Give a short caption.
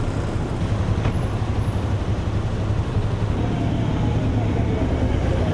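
Road traffic with car engines running close by in a steady low rumble.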